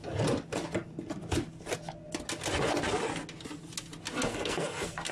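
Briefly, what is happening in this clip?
Irregular clicks, knocks and rustling of plastic housewares and their packaging being handled and moved, over a faint steady hum.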